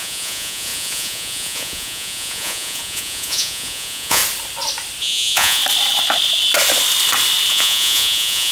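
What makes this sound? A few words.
insect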